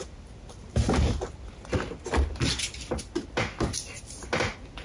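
Handling noise from a clear plastic watch box turned in the hands: irregular light clicks, taps and plastic rustles, with one louder knock about five seconds in.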